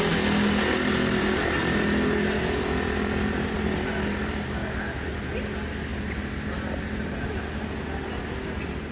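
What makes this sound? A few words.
vehicle engine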